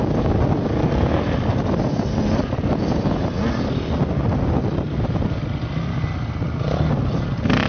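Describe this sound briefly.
Several off-road dirt-bike engines running at low speed, with repeated blips of the throttle that make the engine note climb and fall.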